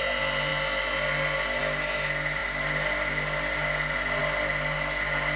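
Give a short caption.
Bench grinder running steadily while the steel feet of fishing-rod guides are ground against its wheel to taper them.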